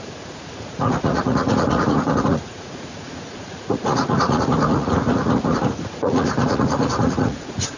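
Plastic poker chip scraping the scratch-off coating from a lottery scratch card, faint, in three spells of rubbing. A single light click comes near the end.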